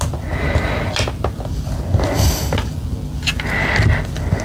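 Handling of plastic stamping supplies: clear stamps pressed back onto their plastic carrier sheet and a plastic ink pad case opened, giving soft rustling and several sharp clicks, the strongest about a second in and near the end.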